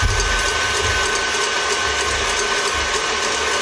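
Stand mixer running steadily, its wire whisk beating eggs in a stainless steel bowl: a constant motor whine with a fast, even rattle. There are a few low bumps in the first second.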